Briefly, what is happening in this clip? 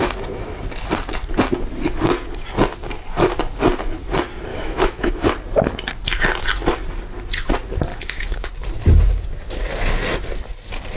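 Close-miked crunching of frozen shaved ice coated in matcha and milk powder, bitten and chewed in a continuous run of crisp cracks.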